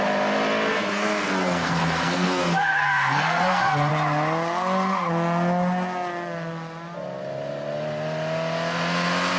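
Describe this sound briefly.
Rally cars driven hard through a tight bend one after another, first a Porsche 911, later a Mercedes 190E saloon. Each engine revs high, drops in pitch on lift-off and climbs again as the car accelerates out, with tyre squeal as they slide.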